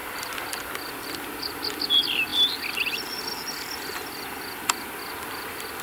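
Crickets chirping in a steady, even pulse, with a short warbling bird phrase about one and a half seconds in and one sharp click a little past the middle.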